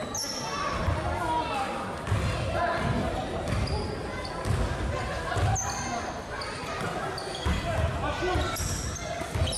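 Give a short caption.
Basketball game sounds echoing in a gym: the ball bouncing on the floor in repeated thuds, short high sneaker squeaks, and players' voices calling out.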